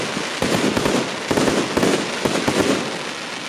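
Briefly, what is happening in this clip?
El Gato Pirotecnia 'Happy Night' 25 mm fireworks compound firing its shots and bursts in rapid succession.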